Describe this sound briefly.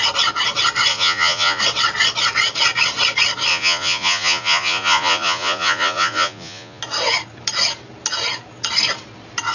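A hand file rasping along the edge of a forged steel meat cleaver to sharpen it.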